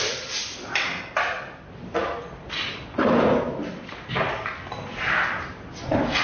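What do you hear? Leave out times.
Plasterboard being measured and cut on a stack of sheets.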